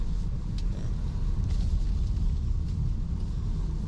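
Steady low rumble of a car driving on a dirt road, heard from inside the cabin: engine and tyre noise, with a couple of faint knocks from the car body.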